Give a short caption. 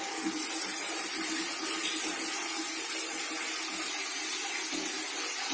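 Steady rush of running water, like a tap or a filling tub.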